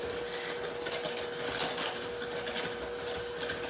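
Electric hand mixer running steadily, its beaters whirring through instant vanilla pudding and milk, with a constant motor hum at one even pitch.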